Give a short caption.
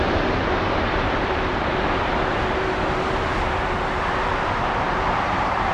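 Airbus A330's twin jet engines on landing approach, passing low overhead.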